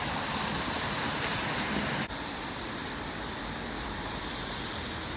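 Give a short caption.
Steady city road traffic, a hum of passing cars.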